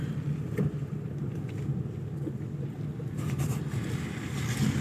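Steady low rumble of a car's engine and cabin noise, heard from inside the car as it moves slowly through a wet parking lot, with a few faint clicks.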